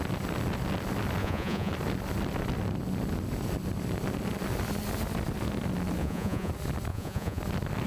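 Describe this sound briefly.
Quadcopter drone's electric motors and propellers buzzing steadily, close to the microphone, mixed with wind rushing over the microphone.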